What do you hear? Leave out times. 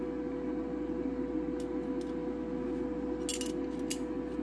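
A metal spoon clinking a few times against a ceramic plate while spreading margarine over boiled asparagus.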